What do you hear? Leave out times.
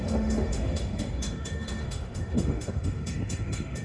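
Freight cars of a Union Pacific mixed freight rolling through a grade crossing.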